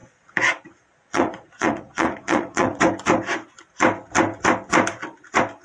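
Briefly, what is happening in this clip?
Kitchen knife slicing a red chili pepper into rings on a plastic cutting board.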